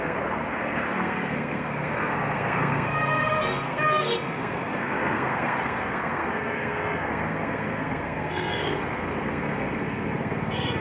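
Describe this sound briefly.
Steady hum of road traffic.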